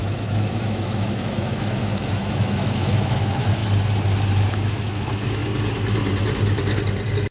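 1956 Chevrolet sedan's engine running steadily at low speed as the car rolls slowly past, loudest midway, then cut off abruptly near the end.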